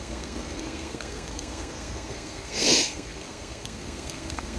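Steady rain falling, with one short, loud sniff from a person about three seconds in.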